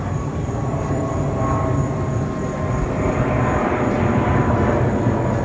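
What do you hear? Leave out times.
Boeing 777-200LR jet airliner passing overhead on its two GE90 turbofans.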